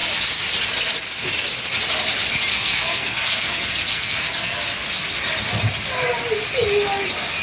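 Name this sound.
bird flock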